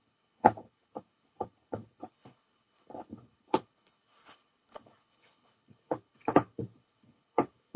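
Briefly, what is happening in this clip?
Irregular small knocks and clicks of hand tools and metal parts being handled: pliers and an alternator's diode block (rectifier) and stator knocked and set down on a cloth-covered worktable.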